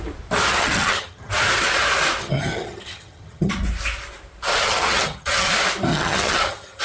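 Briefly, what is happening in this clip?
A hand trowel scraped back and forth over a cement floor.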